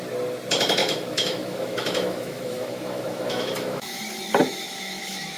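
A few short knocks and rattles of wood being handled on a wooden workbench, with one sharper, louder knock about four and a half seconds in.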